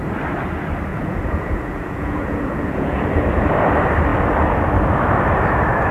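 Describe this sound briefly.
Boeing 777 jet engines on the landing rollout just after touchdown: a steady jet roar with a high whine that falls slowly in pitch as the engines spool down.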